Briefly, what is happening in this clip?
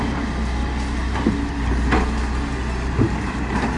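Volvo EC210D excavator's diesel engine running steadily under load, with irregular knocks and scrapes as the bucket digs into and pushes wet clay.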